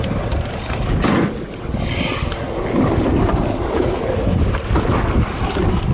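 Wind buffeting the microphone aboard a small fishing boat at sea, a steady low rumble. A sharp knock comes about a second in, followed by a brief high hiss.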